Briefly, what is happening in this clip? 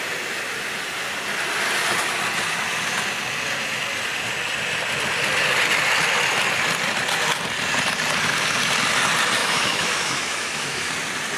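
Battery-powered Plarail plastic toy trains, among them a toy monorail, running on plastic track: a steady whir of small motors and rattle of plastic wheels.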